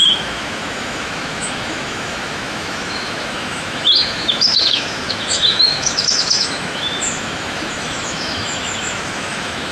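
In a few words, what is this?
bird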